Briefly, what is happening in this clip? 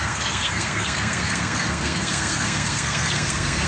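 A brood of ducklings and ducks feeding.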